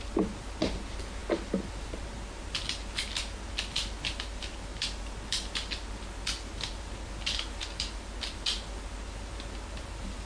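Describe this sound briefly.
A pyraminx being turned by hand.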